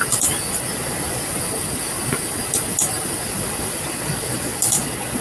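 Sparse faint clicks, mostly in close pairs, every second or two over near-silent room tone.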